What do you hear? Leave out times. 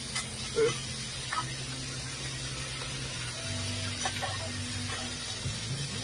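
Sliced flank steak sizzling steadily on a hot Blackstone griddle.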